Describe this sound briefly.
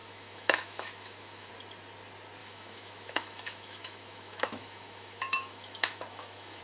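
Metal spoon clinking and scraping against stoneware bowls while scooping cooked rice, in a dozen or so irregular sharp clinks.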